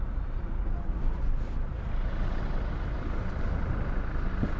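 Vehicle engine and road noise heard from inside the cab, a steady low rumble as it rolls slowly forward at low speed.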